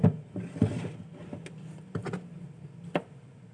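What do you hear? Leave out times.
Several sharp knocks and clatters of hard objects set down and picked up on a tabletop.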